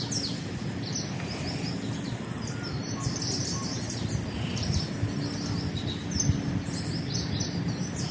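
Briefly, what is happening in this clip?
Small birds chirping and calling on and off, over a steady low hum.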